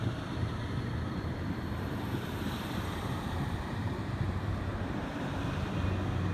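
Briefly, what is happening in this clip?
A two-car Class 150 diesel multiple unit passing along a station platform: a steady diesel engine hum under rising wheel-on-rail noise.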